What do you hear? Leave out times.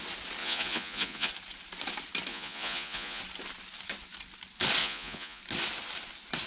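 Leaves and dry twigs rustling and crackling as a person pushes through jungle undergrowth gathering branches, with a string of sharp cracks of snapping sticks.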